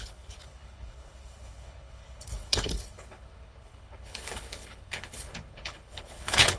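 Plastic model kit parts being handled and fitted by hand: scattered light clicks and knocks over soft rustling, the loudest knock near the end.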